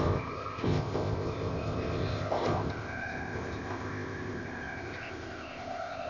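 Automated side-loader garbage truck's diesel engine running under load, with a hydraulic whine that slowly rises and falls in pitch as its side arm grabs and lifts a wheeled trash cart.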